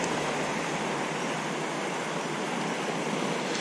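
Steady wind noise and wash of shallow sea water, with no distinct events.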